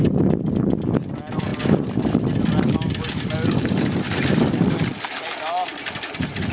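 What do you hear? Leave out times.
Horse-drawn sickle-bar mower running behind a team of Belgian mules, its knife and gearing clattering.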